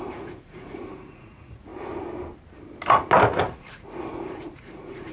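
Hands rolling plumber's putty between the palms into a snake: repeated soft swishes of skin rubbing on skin, about one stroke a second. A few sharper slaps or clicks come a little over two and a half seconds in, the loudest sounds here.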